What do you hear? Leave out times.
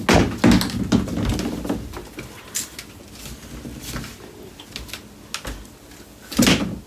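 Handling noise of shoes being picked up and set down.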